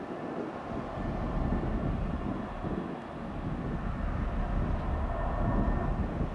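Low, steady drone of passing ships' engines, with wind buffeting the microphone in uneven gusts.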